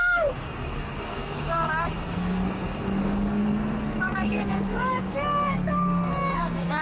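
City bus engine running as the bus moves off close by, its low hum rising in pitch about two seconds in and holding before dropping away near the end, with high-pitched voices calling over it.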